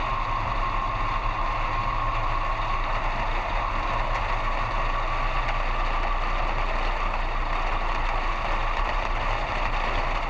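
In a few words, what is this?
race car engine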